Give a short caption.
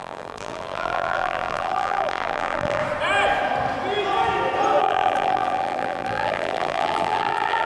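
Wheelchair basketball game sounds on a hardwood court: the ball bouncing while players call out to each other.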